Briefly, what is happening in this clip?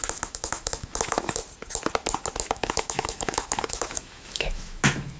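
Fingers tapping rapidly and irregularly on a small white sunscreen package held right at the microphone, ASMR-style.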